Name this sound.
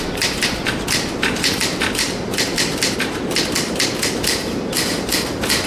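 clicking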